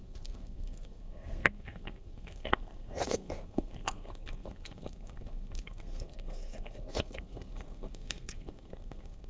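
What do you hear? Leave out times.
Close-miked biting and chewing of mantis shrimp, with crunching and many irregular sharp clicks.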